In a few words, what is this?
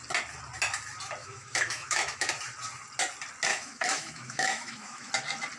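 spoon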